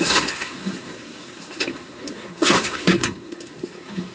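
Knocking and handling noises on a small boat's deck, with two sharp, loud thumps close together near the middle, over steady wind and sea noise.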